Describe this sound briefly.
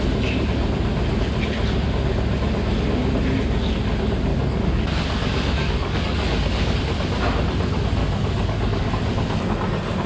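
Hose spraying water over a row of milker units (claws, liners and milk hoses), a steady hiss of spray over the continuous low hum of the milking system running.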